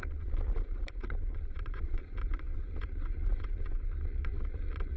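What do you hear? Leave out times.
Bicycle ridden fast along a dirt trail: heavy wind rumble on the microphone, with rattling clicks as the bike goes over bumps.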